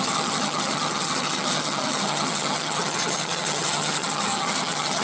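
Small stationary engine running steadily, driving a puffed-rice extruder through a belt.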